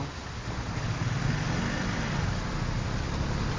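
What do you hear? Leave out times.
A motor scooter's small engine running steadily as it rides along a rain-soaked street, over an even hiss of falling rain.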